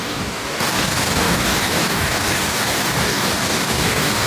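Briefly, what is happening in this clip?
Jōren Falls, a waterfall plunging into its pool, rushing steadily.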